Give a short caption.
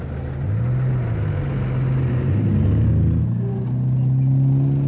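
Road traffic passing close by: buses and cars driving past.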